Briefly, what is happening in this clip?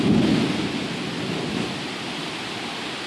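Tropical storm rain hissing steadily.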